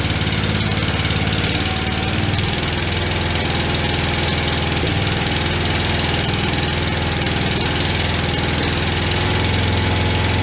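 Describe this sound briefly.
Farm King MTD 990 garden tractor's 16 hp cast-iron Briggs & Stratton single-cylinder engine idling steadily, warming up after a cold start.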